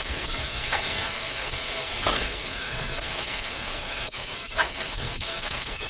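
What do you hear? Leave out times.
Bean sprouts, cabbage and onion sizzling with a steady hiss in a hot nonstick frying pan as they are stir-fried, with scattered scrapes and clicks of a plastic slotted spatula tossing them. The vegetables are being cooked to drive off their moisture.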